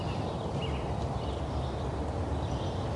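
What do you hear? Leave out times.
Muffled hoofbeats of a horse moving on sand arena footing, under a steady low rumble, with a few faint short high chirps.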